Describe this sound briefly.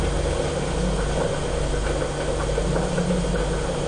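Steady low electrical hum and room noise picked up by the microphone.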